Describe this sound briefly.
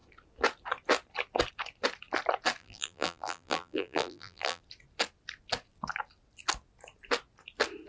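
Close-miked chewing of sea grapes and flying fish roe (tobiko).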